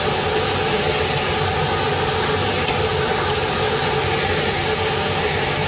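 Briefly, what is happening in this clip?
Steady hum of a small fan motor running in a home kitchen.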